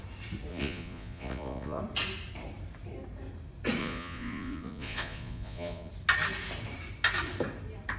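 Fencing blades striking each other in several sharp metallic clinks, the two loudest close together in the second half, with voices in the background.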